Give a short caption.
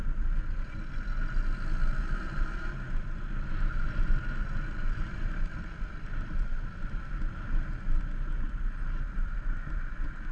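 Wind rushing over the microphone of a camera riding on a moving bicycle, a steady low rumble with a fainter steady hum above it.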